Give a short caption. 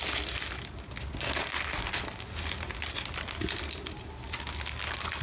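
Plastic sleeves of a photo album crinkling and rustling as the pages are leafed through by hand, in a run of quick crackles.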